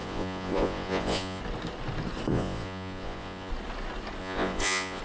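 Rubber-bladed screen-printing squeegee working thick black plastisol ink on a mesh screen: scattered soft taps and knocks, the loudest about two seconds in. About four and a half seconds in comes a brief scrape as the blade moves on the mesh.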